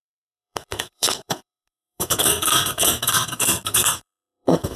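Runs of rapid, irregular clicking and clattering, starting about half a second in and densest from about two to four seconds in.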